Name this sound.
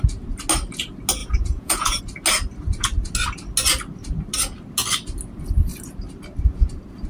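spoon and bowl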